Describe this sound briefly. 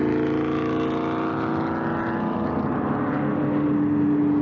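GT3 race cars passing one after another at racing speed. Their engine notes rise and fall as each car goes by.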